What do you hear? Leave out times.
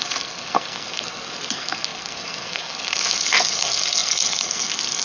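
Gyoza frying in a frying pan.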